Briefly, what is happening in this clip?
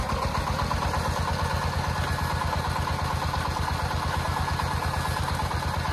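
Công nông three-wheeled dump truck's single-cylinder diesel engine running with a fast, even beat while the sand-laden tipper bed is raised to dump.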